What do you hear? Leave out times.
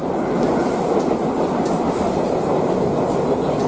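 Moka Railway diesel railcar running at speed, heard from inside the passenger cabin: a steady rumble of engine and wheels on the rails.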